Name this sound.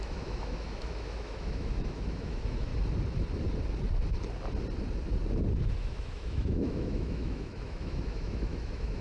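wind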